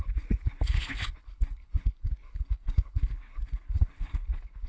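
Running footsteps on a dirt trail: rapid, even heavy thuds of each stride, jolting through a camera worn by the runner. A short rush of noise comes about a second in.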